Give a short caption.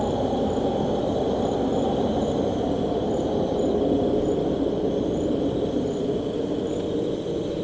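Desert ambience: a low, steady rush of wind whose tone drifts slowly, under a continuous cricket trill and small, evenly repeated higher insect chirps.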